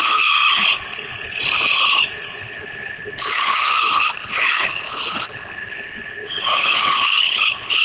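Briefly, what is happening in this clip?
A wooden spindle spinning on a lathe.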